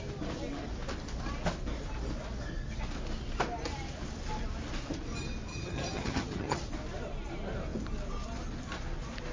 Trader Joe's, Cambridge - Trader Joe's Soundscape
A soundscape recorded using a Sony Digital recorder.